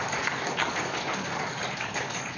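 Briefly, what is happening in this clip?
Audience applauding.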